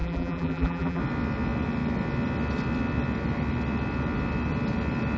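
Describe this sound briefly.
Airbus A319's wing-mounted jet engine heard from inside the cabin, climbing out after takeoff: a steady low drone with several thin, steady whining tones over it.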